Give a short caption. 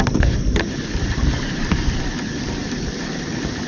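Sharp clicks from a baitcasting reel being handled.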